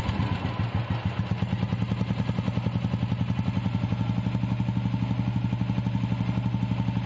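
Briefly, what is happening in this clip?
Royal Enfield 350's single-cylinder engine idling steadily through an aftermarket chrome silencer, an even, rapid thump-thump beat. Its note is clean, with no harsh or cracked, raspy sound.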